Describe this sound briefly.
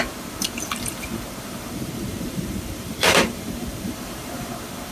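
Vanilla extract poured from a small glass into a steel mixing bowl, among a few separate short clinks and knocks of kitchenware on a stainless steel counter.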